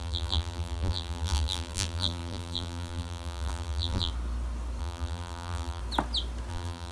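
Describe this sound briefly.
Week-old chicks peeping in short, scattered chirps.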